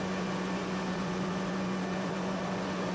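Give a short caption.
Steady mechanical drone from a suspended looping roller coaster's ride machinery: a constant low hum under an even wash of noise, with no change in level.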